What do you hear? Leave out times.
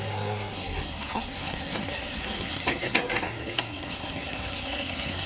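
JCB 3DX backhoe loader's diesel engine running steadily as the front loader bucket tips out soil.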